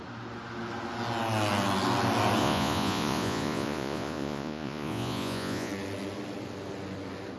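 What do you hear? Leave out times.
Racing motorcycles passing at speed along the main straight.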